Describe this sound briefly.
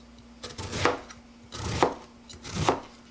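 Kitchen knife slicing through a large winter radish onto a plastic cutting board.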